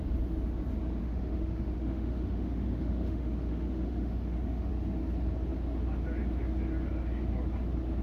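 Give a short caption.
Steady running noise heard from inside a moving Metrolink passenger coach.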